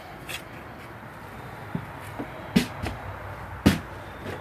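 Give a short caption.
Scattered sharp clicks and knocks, about eight of them.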